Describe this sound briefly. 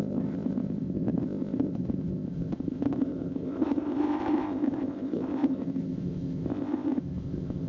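Pitster Pro LXR250f 250cc four-stroke dirt bike engine heard from on board, revving up and dropping back again and again as the rider works the throttle and gears.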